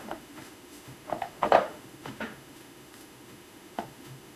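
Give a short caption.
Small bottles and desk clutter knocking and clinking as a Nile monitor lizard noses and climbs through them.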